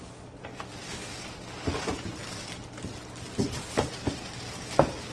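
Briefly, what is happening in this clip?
Clear plastic bag crinkling and rustling as hands grip a small reflector telescope tube and lift it out of a cardboard shipping box, with a few soft, irregular bumps against the box.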